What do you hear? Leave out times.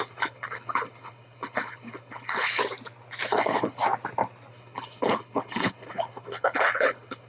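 Foil trading-card packs and a cardboard box being handled and unpacked: an irregular run of crinkles, rustles and light taps with short gaps between.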